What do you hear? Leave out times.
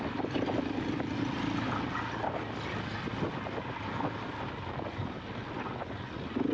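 KTM 500 EXC-F enduro bike's single-cylinder four-stroke engine running at low revs.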